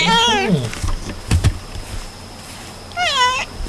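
A cat meowing twice: one call at the very start and another about three seconds in.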